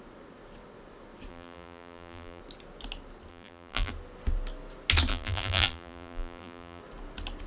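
Computer keyboard being typed on in short, scattered bursts of keystrokes, busiest a little past the middle.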